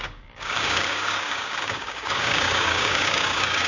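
Reciprocating saw cutting through a steel frame tube. It starts about half a second in and eases off briefly around two seconds in before cutting on.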